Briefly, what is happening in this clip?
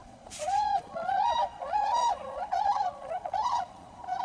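A flock of tundra swans calling, with many short calls overlapping at once.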